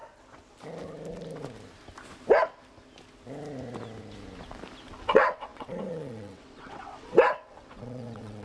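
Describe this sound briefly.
A dog barking.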